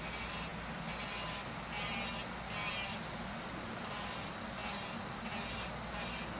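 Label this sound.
nail drill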